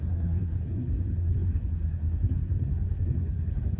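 ATV engine idling steadily close by, with other four-wheelers running across the field, their engine note rising and falling a few times.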